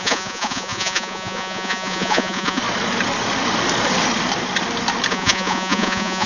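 Land Rover Defender 90 engine running steadily at low speed, heard from inside the cab and getting slightly louder over the seconds. Scattered clicks and knocks come from the body rattling over rough, rocky ground.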